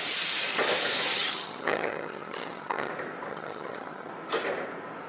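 A loud hiss of escaping air lasting about two seconds, followed by four separate knocks or clanks spaced a second or more apart.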